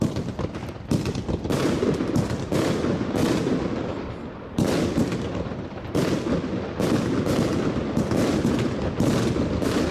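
Pyroland Hairforce One compound firework cake firing its 30 mm gold willow shells in quick succession: sharp launch and burst bangs about two a second, overlapping into a continuous din.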